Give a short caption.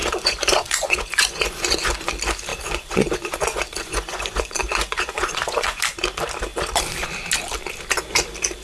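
Close-miked chewing of chewy boiled and raw seafood, with dense wet smacking and clicking of the mouth.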